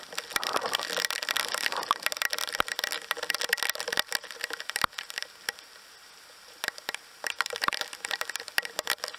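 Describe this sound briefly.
Heavy downpour.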